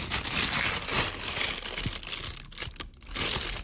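Plastic wrapping crinkling and rustling as it is pulled off a speaker packed in a cardboard box, easing briefly about two and a half seconds in before resuming.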